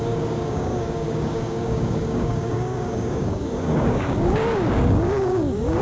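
Brushless motors and propellers of an FPV quadcopter (Emax 2207 2400 Kv motors on a 3S battery) whining as heard from its onboard camera, with wind rumble. The pitch holds steady for about four seconds, swoops down and up several times as the throttle is worked, then settles at a higher steady pitch.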